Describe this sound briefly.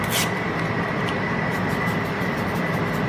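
Steady room noise with a thin, constant high whine, and a few faint crinkles and ticks as a paper seasoning packet is shaken over meat in a foil roasting pan.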